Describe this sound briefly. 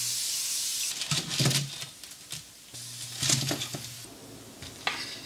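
Potato croquettes deep-frying in hot oil: a steady sizzle, with a slotted spoon stirring them in the pot.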